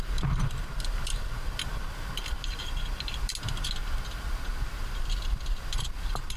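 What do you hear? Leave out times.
Metal climbing gear (carabiners and cams racked on a harness) clinking and jingling in scattered short bursts, over a steady low rumble.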